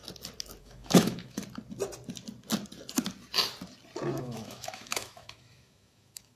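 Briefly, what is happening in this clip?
Scissors slitting the packing tape on a cardboard box, with tape tearing, scraping and clicking against the cardboard, and the cardboard flaps rustling as they are pulled open. One sharp knock.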